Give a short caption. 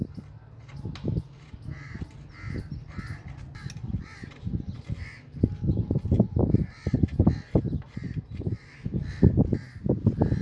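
A metal wrench knocking and scraping on a mounting bolt at the cast-iron base of an old air compressor.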